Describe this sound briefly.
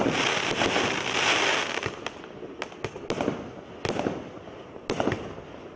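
A multi-shot aerial firework cake firing shot after shot.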